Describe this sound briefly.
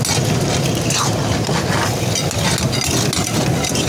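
Metal tongs and a spatula clinking and scraping against a steel wok as chicken in sauce is stirred and tossed.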